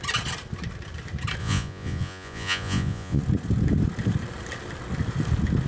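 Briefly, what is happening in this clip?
Outdoor ambience: an uneven low rumble that swells and fades.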